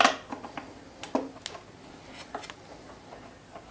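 Scattered light clicks and taps of hands working the plastic tank trim and its fasteners on a motorcycle. The loudest click comes just after the start, with a few smaller ones through the first three seconds.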